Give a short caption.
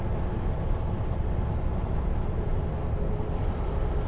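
Kenworth W900L semi truck's diesel engine and road noise heard from inside the cab while driving.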